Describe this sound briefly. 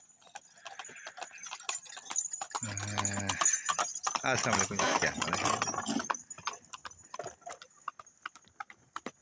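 Horse's hooves clip-clopping on a dirt road as a cart loaded with green fodder passes close by.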